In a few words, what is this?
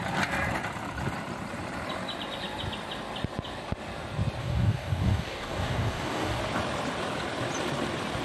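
scooter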